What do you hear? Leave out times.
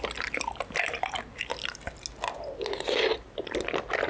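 Close-miked mouth sounds of someone chewing soft, sticky food: continuous irregular wet smacks and clicks.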